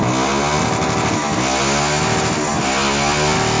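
Suzuki Gixxer SF race bike's single-cylinder engine, revved on a rear-wheel stand, with its pitch climbing, dropping back and climbing again about three times.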